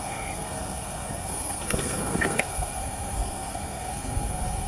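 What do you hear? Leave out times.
Insects chirring steadily at a high pitch in a summer hay meadow, over a low rumble.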